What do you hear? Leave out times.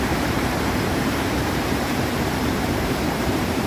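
River water pouring over an overflowing dam's spillway and crashing down its face: a steady rush of water.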